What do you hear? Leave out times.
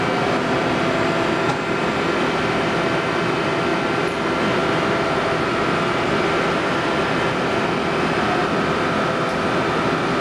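Steady whirring hum of machinery running under power, with several fixed whining tones over it and no change in pitch or level throughout.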